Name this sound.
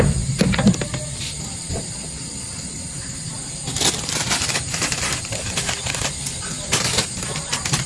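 knife chopping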